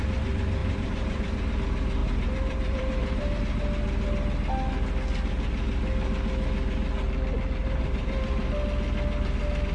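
Catalina 30 sailboat's inboard engine running steadily, a deep continuous rumble, as the boat motors with its sails down.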